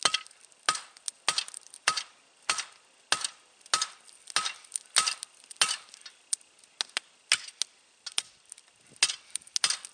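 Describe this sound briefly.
Hand hammer forging hot steel.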